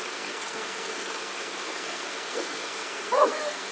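Steady rushing of running water in a platypus tank, an even noise that doesn't change.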